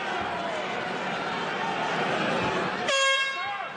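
Arena crowd noise, then about three seconds in a loud horn sounds for just under a second, signalling the end of the fight's final round.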